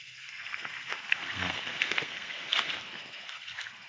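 Coffee leaves and branches rustling as a hand handles clusters of green coffee cherries, with a few brief clicks. A steady faint high-pitched hiss lies underneath.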